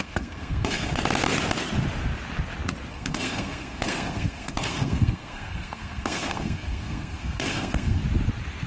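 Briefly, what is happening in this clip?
Fireworks display.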